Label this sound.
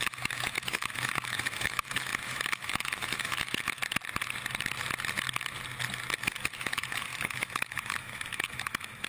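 rain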